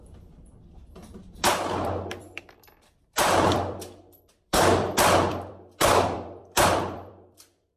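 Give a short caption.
Taurus Spectrum .380 ACP pocket pistol firing at an indoor range: a string of about seven sharp shots, each with a short echoing tail.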